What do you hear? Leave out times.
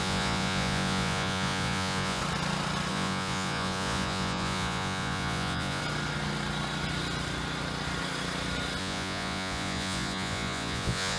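Billy Goat 24-inch Outback brush cutter with its 13 HP 388cc Honda engine, running steadily as it mows through tall weeds and brush.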